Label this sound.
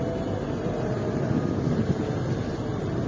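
ambient noise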